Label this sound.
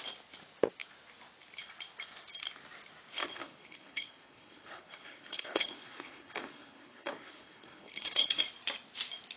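dog tags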